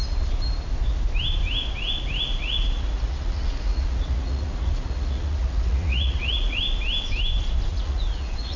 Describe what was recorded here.
Bei 20°C und Sonnenschein. 20°C (68 F) and sunshine.